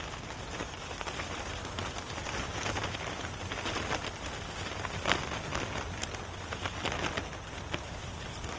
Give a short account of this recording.
former flight control point on Tempelhof airport, the fence is covered with a lot of paper stripes fluttering in the wind. (SD702, AT BP4025)